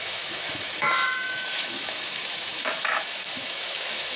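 Quark-and-potato patties sizzling steadily as they fry in fat in a nonstick pan. A sharp clink about a second in rings on briefly, and a shorter knock follows near three seconds.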